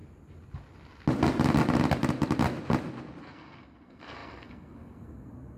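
Aerial fireworks: a rapid volley of crackling bangs starts about half a second in and lasts nearly two seconds, followed by a short hiss.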